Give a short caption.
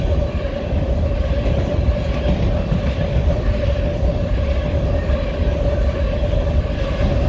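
Union Pacific freight train of empty cars rolling past, a steady ringing tone held over the continuous rumble of the wheels, with wind buffeting the microphone.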